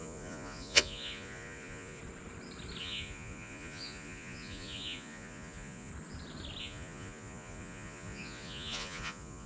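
Natural outdoor ambience: a steady high insect drone with a bird repeating short falling chirps about every second, and one sharp click about half a second in.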